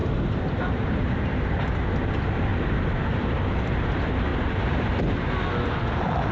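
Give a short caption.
Heavy-haulage truck's diesel engine running as it slowly tows a low-loader trailer, with passing road vehicles swelling by a few times.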